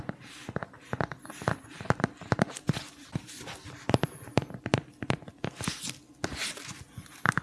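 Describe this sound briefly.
Phone cases tapped and clicked by fingers right at the microphone: quick, irregular sharp clicks.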